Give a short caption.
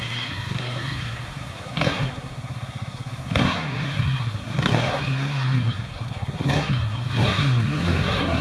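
Off-road trail motorcycles ridden along a muddy track, their engines revving up and down.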